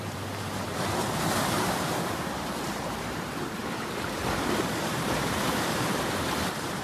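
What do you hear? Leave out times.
Ocean surf.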